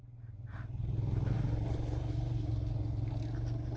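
Royal Enfield Himalayan's single-cylinder engine pulling the motorcycle along a rough dirt track, building up over the first second and then running at a steady low throttle.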